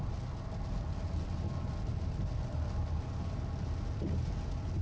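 Steady road and engine rumble inside a minivan at highway speed, with rain on the windshield and the wipers sweeping.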